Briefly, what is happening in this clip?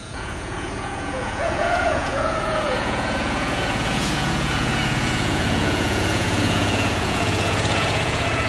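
A passing vehicle.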